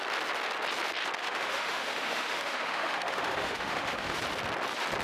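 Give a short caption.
Steady, loud wind rush over the camera microphone of a motorcycle riding at speed.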